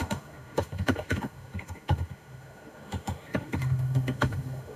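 Typing on a computer keyboard: irregular keystroke clicks in quick runs with short pauses between words.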